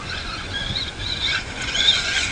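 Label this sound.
RC truck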